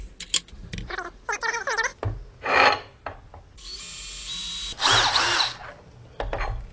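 Cordless drill boring a pilot hole into a metal dome end cap for a fuel tank's supply fitting. A few sharp clicks and scrapes as the part is set up come first. About four seconds in, the drill runs with a steady whine for about a second, then gives a louder, rougher burst as the bit cuts into the metal.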